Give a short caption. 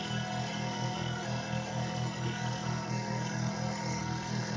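CNC milling machine's end mill cutting an aluminium block under flood coolant.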